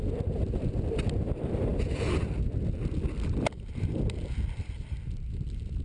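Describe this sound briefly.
Rumbling rush of wind on an action camera's microphone, mixed with a snowboard sliding over powder and ice during a run.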